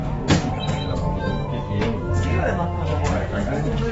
berlin, gropiusstadt, wildmeisterdamm - ideal pavillion
pub ambience early afternoon